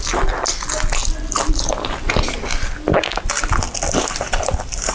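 Close-miked biting and chewing of crusty bread with a soft cream filling: a run of irregular crisp crunches and wet mouth clicks.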